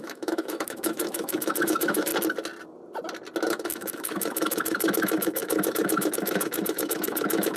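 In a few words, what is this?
wrench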